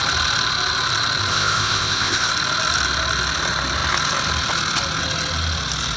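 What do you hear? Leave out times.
Small electric gear motors of cable-powered model tractors whining steadily as they crawl through sand, one towing the other on a rope.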